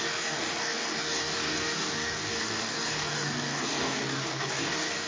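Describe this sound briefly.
Shop vacuum running steadily while a CNC mill cuts a UHMW polyethylene disc. Under the vacuum.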